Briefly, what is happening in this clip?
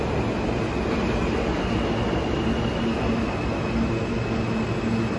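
New York City subway train running through the station: a steady rumble of wheels and motors with a low hum and a faint high whine.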